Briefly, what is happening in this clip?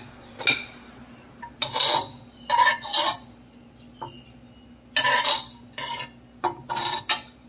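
Stainless slotted spatula scraping and scooping fried rice out of a nonstick wok onto a plate: a string of irregular short metal scrapes and taps over a steady low hum.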